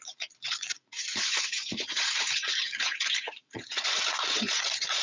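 Aluminium foil crinkling and crackling as a foil packet is folded and crimped shut by hand, in two long stretches with a brief pause about three and a half seconds in.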